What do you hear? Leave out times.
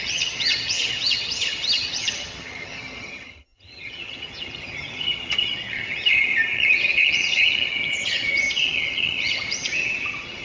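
Songbirds chirping and singing in repeated bursts of quick high notes and short sweeping calls over a faint steady outdoor background.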